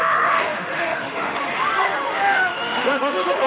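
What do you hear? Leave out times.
Spectators near the microphone talking and calling out over one another.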